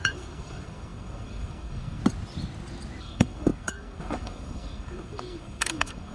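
Light clinks and knocks as a pet bowl and a metal pet-food can are handled and set on the ground, in a few short clusters, the last a quick run of clicks about five and a half seconds in as a finger catches the can's ring-pull.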